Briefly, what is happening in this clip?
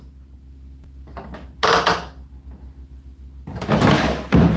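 Indesit condenser tumble dryer running with a steady low hum.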